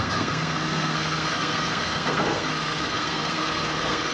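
Fuel station diesel dispenser's pump motor switching on suddenly and running steadily with a low hum.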